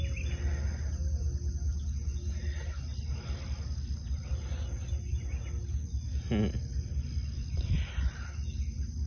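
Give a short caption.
Outdoor ambience: insects droning steadily at a high pitch over a low steady rumble.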